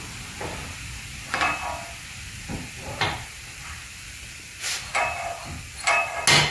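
Light metal taps and scrapes of a steel alignment bar being turned and slid in the axle jig spacer at the axle tube end, with a louder metal clank about six seconds in, as the tube is checked for straightness after heat-straightening.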